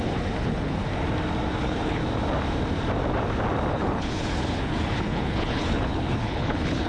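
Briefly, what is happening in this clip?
Motorcycle riding at road speed: a steady engine hum buried under continuous wind noise buffeting the microphone.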